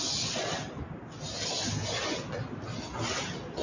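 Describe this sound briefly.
A taekwondo student performing the Taegeuk 7 poomsae solo.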